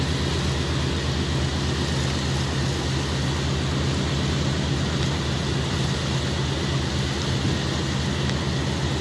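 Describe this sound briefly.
An engine or motor running steadily: an even, low drone with a fast regular pulse, over a constant hiss.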